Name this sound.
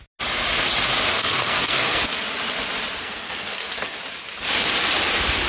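rustling leaves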